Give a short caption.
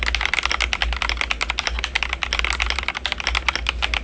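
Continuous fast typing on a GMMK Pro mechanical keyboard fitted with NovelKeys Silk Milkshake linear switches and ASA-profile PBT keycaps: a dense stream of key clacks.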